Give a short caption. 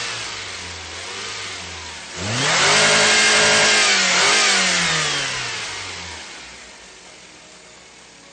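A 1997–2001 Toyota Camry engine free-revving with the car standing still.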